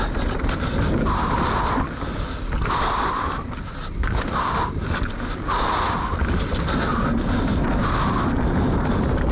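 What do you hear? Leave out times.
Mountain bike riding fast down a dirt forest trail: steady rumble and rattle of knobby tyres and frame over the ground.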